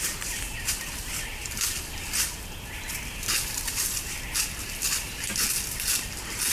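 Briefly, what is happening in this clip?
Irregular crackling rustles of dry leaf litter as sambar deer step and browse, over a low steady hiss.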